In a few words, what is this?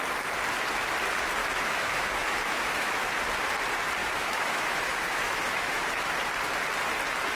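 audience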